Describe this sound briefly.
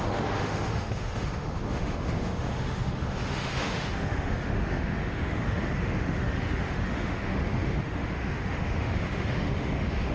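Honda Grom's single-cylinder four-stroke engine running hard at race pace, heard onboard under heavy wind noise on the microphone.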